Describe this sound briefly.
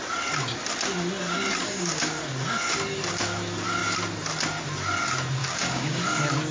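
DTF printer printing: the print-head carriage shuttles back and forth across the film.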